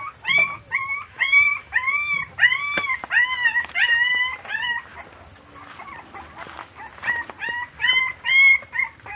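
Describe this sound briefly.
Puppies whimpering and whining.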